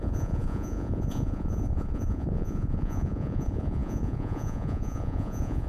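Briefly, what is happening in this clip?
Express train running at speed through a rock tunnel: a loud, steady rumble of the coaches' wheels on the rails.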